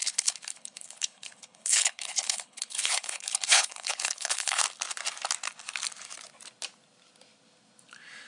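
Foil wrapper of a Score 2020 NFL trading card pack being torn and peeled open by hand: a run of irregular crinkling, crackling tears that dies away about seven seconds in.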